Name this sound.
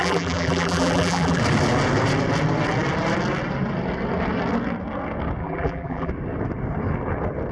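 missile launch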